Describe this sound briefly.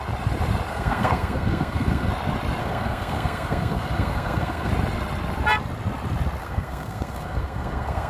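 Heavy diesel earthmoving machinery running steadily.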